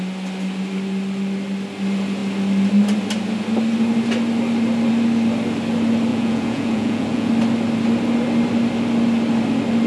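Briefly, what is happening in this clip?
A General Electric GE90 turbofan on a Boeing 777-300ER starting, heard from inside the cabin.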